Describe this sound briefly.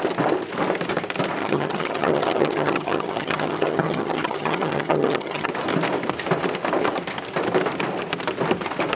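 Hailstorm with heavy rain: a steady, dense clatter of hailstones and rain pelting the ground, with no let-up.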